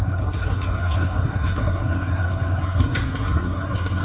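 Computer keyboard keys clicking a few times as a word is typed slowly, over a steady low hum.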